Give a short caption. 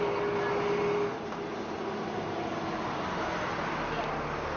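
Alexander Dennis Enviro400 double-decker bus heard from inside the lower deck while under way: engine and transmission running with a steady rumble and a whine that slowly falls in pitch.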